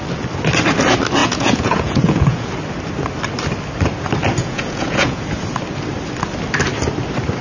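Irregular light scratching, rustling and sharp little clicks. They are busiest from about one to two and a half seconds in, with a few single clicks later.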